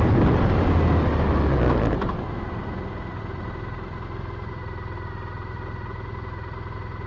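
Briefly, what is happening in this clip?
2010 Triumph Bonneville T100's air-cooled parallel-twin engine with heavy wind noise on the bike-mounted microphone.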